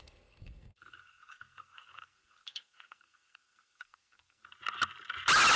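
Airsoft electric rifle firing a short full-auto burst close to the microphone near the end, loud enough to distort. It comes just after a couple of single sharp clicks, and before it there are faint clicks and rustling.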